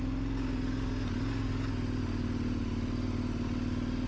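KTM 1090 Adventure's V-twin engine running at a steady, even speed, with no revving or change of pitch.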